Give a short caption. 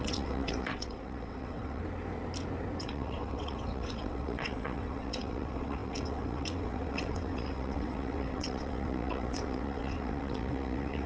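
Close-miked eating: chewing and wet mouth sounds while steamed tilapia is picked apart by hand.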